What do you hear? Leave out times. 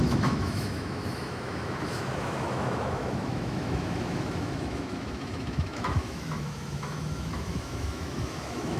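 Autocar ACX front-loader garbage truck with a Heil body emptying a dumpster: the engine revs up to drive the hydraulic forks, which lift the container over the cab and lower it again. Several sharp metal bangs come as the dumpster is knocked and shaken out over the hopper.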